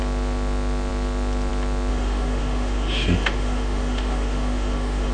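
Steady electrical mains hum on the microphone, with a few faint mouse clicks in the second half.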